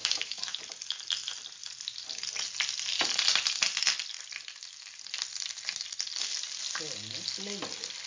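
Masala-coated vanjaram (seer fish) steak shallow-frying in hot oil in a small pan: a steady sizzle full of crackles, swelling about three and a half seconds in. A spatula and ladle scrape and shift the piece as it is turned over.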